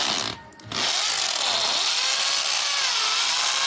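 Bosch GSB 550 impact drill in hammer mode drilling into a concrete block, its motor and hammer action loud. The drilling stops briefly about half a second in, then starts again and runs on.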